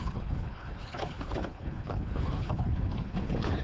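Wind buffeting the microphone aboard a boat at sea: a steady, uneven low rumble with a hiss over it.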